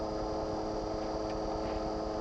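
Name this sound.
hum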